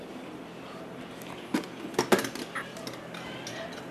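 A quick run of sharp clicks and knocks about two seconds in, with the loudest near the middle: handling noise from the phone and small plastic toys being moved.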